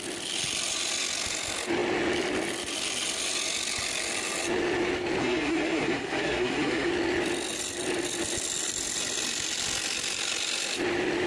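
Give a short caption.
Wood lathe running with a turning tool cutting a spinning cherry-branch blank: a continuous scraping hiss.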